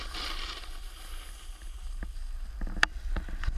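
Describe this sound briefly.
Wind buffeting a pole-mounted GoPro Hero 3's microphone with a steady low rumble.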